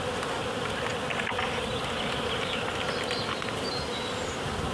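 Honeybees buzzing in a steady hum around an opened nuc hive, with a few light clicks as the wooden frames are prised apart and lifted out.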